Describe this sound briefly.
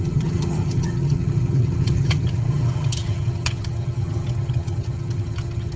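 Steady low electrical hum from workshop background equipment.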